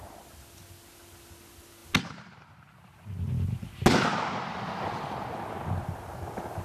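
Excalibur consumer artillery shell fired from its mortar tube: a sharp launch report about two seconds in, then about two seconds later the loudest bang as the shell breaks in the air, followed by a slowly fading tail of sound.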